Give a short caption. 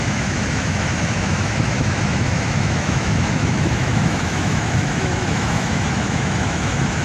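Steady rush of floodwater churning through a river barrage's gates.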